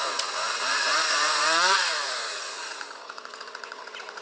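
Chainsaw revved up, its pitch wavering and climbing for about two seconds, then falling back to a steady idle about three seconds in.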